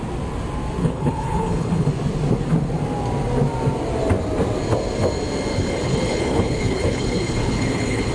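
Kagoshima City Tram 7000-series (U-Tram II) low-floor tram pulling into the stop and slowing. Its wheels rumble on the rails, with clicks over rail joints and a faint falling whine as it slows.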